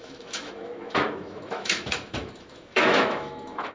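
Foosball table in play: a string of sharp knocks and clacks from the ball and rods, with the loudest knock about three seconds in. The sound cuts off abruptly just before the end.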